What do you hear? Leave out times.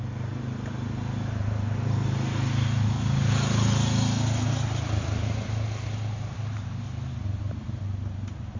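A motor vehicle passing by.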